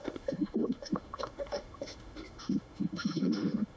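Indistinct, choppy vocal sounds from a person's voice, in many short broken bits rather than clear words.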